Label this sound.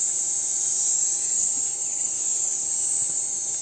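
hiss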